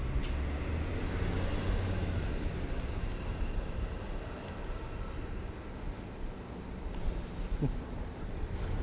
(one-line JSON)
{"title": "leipzig, nathanaelkirche. kindergruppe und die müllabfuhr.", "date": "2011-09-01 11:30:00", "description": "vor der nathanaelkirche. eine kindergruppe geht vorbei und dann kommt ein fahrzeug von der müllabfuhr vorbei.", "latitude": "51.34", "longitude": "12.33", "altitude": "110", "timezone": "Europe/Berlin"}